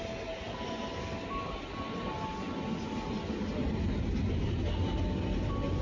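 Former JR East 205-series electric commuter train approaching along the track, its rumble building and growing louder over the last few seconds. A few thin steady tones above it jump in pitch every second or so.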